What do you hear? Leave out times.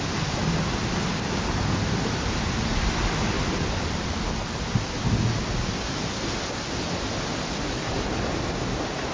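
Storm wind blowing across a tropical beach with ocean waves washing ashore and palm trees tossing.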